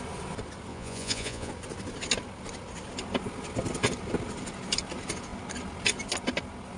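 A knife sawing through crusty Ticino bread, the crust crackling in a string of irregular small crunches and scrapes.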